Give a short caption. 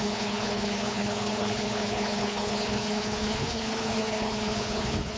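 Multirotor drone's motors and propellers heard from on board, a loud steady hum.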